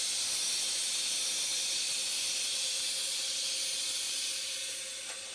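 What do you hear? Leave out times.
Compressed air hissing loudly and steadily from an LPG cylinder circumferential welding machine's pneumatics as the welded cylinder is released, fading out.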